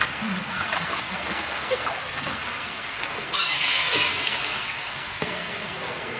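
Pool water splashing and lapping as a large Labrador-type dog paddles through it, with a brief louder splash a little past the middle.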